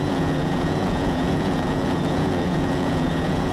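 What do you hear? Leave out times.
Four Multistar 2212 920kv brushless motors spinning 10x4.5 propellers on a quadcopter in steady flight, heard from a camera mounted on the frame: a loud, steady drone of several tones over a rushing noise, with no breaks.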